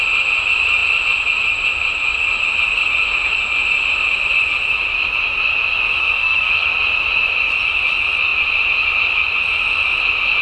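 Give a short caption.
Steady, dense night chorus of frogs and insects calling together without a break.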